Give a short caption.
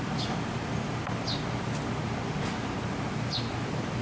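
About seven short, high-pitched animal chirps at uneven intervals over a steady hiss.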